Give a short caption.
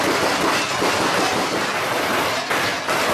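Large bells worn by costumed Perchten clanging together in a loud, dense metallic din.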